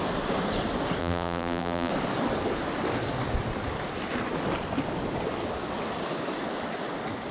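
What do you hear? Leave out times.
Sea surf washing and breaking over a rocky shoreline, with wind buffeting the microphone.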